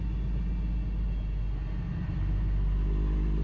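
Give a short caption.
Cummins ISX diesel engine of a 2008 Kenworth W900L tractor, heard from inside the cab while driving. It runs steadily, and its pitch changes in steps several times.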